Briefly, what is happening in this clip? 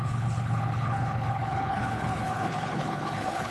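GE GEU-40 diesel-electric locomotive passing at speed at the head of a freight train: a steady, heavy engine rumble.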